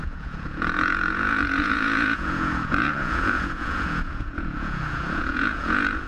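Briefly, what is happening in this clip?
450cc motocross bike engine, heard onboard while riding, revving up and easing off over and over, with several brief dips in the engine note.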